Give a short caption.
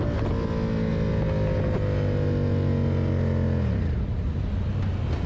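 Ducati SuperSport 939's 937 cc L-twin engine running under way.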